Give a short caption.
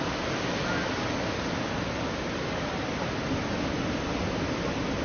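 Ocean surf breaking, heard as a steady, even rush of whitewater.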